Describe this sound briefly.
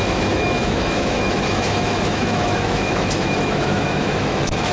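Steady rushing noise of live-seafood tanks' water circulation and air pumps, with a faint steady high whine and a few faint ticks.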